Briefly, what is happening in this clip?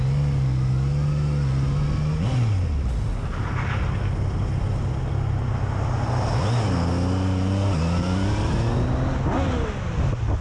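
Motorcycle engine running under way, its pitch rising and falling several times as the rider accelerates, shifts and eases off.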